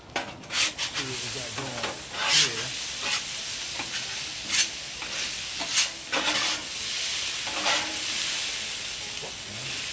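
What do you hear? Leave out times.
Homemade hash brown potatoes sizzling on a Blackstone flat-top griddle as metal spatulas scrape and tap across the steel surface, turning and spreading them.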